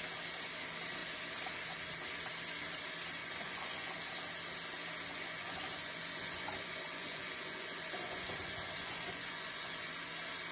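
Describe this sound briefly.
Kitchen faucet running into a stainless steel sink.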